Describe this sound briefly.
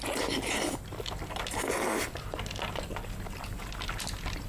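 Metal spoons clinking against a ceramic bowl and plate, a few of the clinks ringing briefly, between several loud slurps and chewing of soft agar jelly and grapes. A steady low hum runs underneath.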